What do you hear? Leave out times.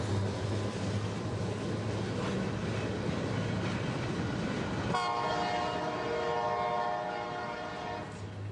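Freight train rolling by, the noise of its cars and wheels filling the air.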